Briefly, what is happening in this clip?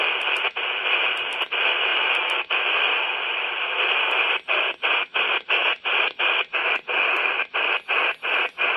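Hiss from a Quansheng UV-K6 handheld's speaker, receiving in upper sideband on the CB band with no station heard. The hiss cuts out briefly each time the frequency steps.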